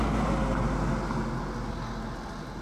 Boule et Bill, Jette, Belgique - Waiting at the bus stop
Cars, a little wind.
Région de Bruxelles-Capitale - Brussels Hoofdstedelijk Gewest, België / Belgique / Belgien, July 2022